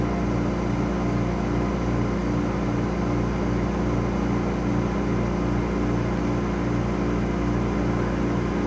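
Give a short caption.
Steady low machine hum.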